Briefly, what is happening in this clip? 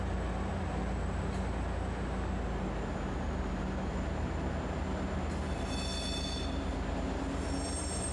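V/Line diesel-electric locomotives at a station platform, engine running steadily.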